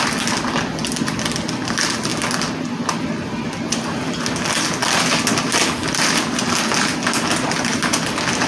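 Large zip-top plastic bag being pressed shut along its seal by hand: an irregular run of small clicks and plastic crinkling from the zipper track and the bag, with the ice inside shifting, over a faint low hum.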